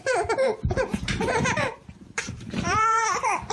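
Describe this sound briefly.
A baby laughing hard in repeated bursts of high-pitched belly laughs.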